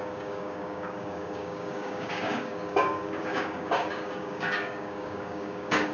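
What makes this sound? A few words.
hammering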